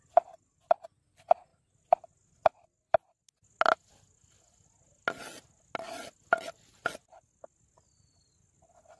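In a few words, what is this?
knife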